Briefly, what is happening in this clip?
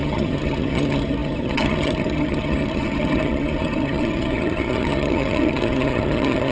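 Riding noise picked up by a helmet-mounted GoPro HD Hero on a moving bicycle: a steady rumble of wind and tyres on the road.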